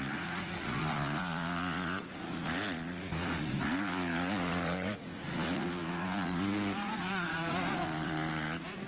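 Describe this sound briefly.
Several MX2-class motocross motorcycles racing, their engines revving up and dropping back again and again, overlapping each other, with brief lulls between throttle bursts.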